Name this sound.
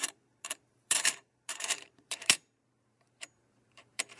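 coins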